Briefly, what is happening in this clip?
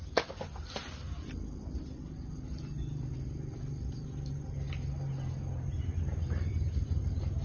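Steady high insect trill.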